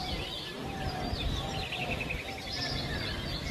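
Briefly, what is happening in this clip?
Several birds calling together: many short high chirps, including house sparrow chirping, mixed with a lower whistled note repeated in series.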